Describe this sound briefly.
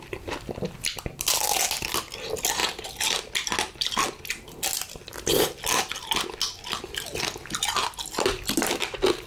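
Crunching and chewing of tanghulu, sugar-glazed fruit on a skewer. The hard candy shell cracks between the teeth in many sharp crunches, with chewing of the fruit inside.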